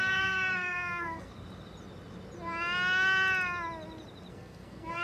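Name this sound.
cat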